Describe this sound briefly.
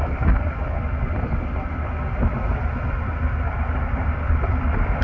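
Fishing trawler's engine running steadily, a constant low hum with noise over it.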